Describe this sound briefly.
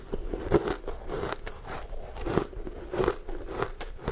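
Close-miked chewing of crumb-coated sweet cake: a steady run of crackly, crunchy mouth sounds with many quick clicks.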